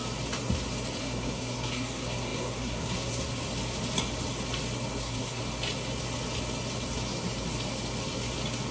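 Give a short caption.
Food sizzling in a frying pan, a steady hiss under a low hum, with a few light knocks and clinks from work at the counter.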